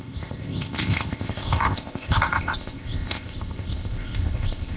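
Creek-side outdoor ambience: a steady high-pitched insect drone, with two short bird calls a couple of seconds in, and low wind rumble on the microphone.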